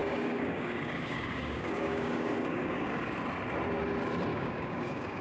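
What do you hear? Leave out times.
Wood lathe running with a wooden spindle spinning while a hand burnishes it with a handful of wood shavings, giving a steady rubbing hiss.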